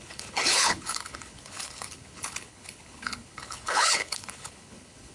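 Two short rasps as a silicone pop-it purse is handled, one a little under a second in and a louder one about four seconds in, with a few faint ticks between them.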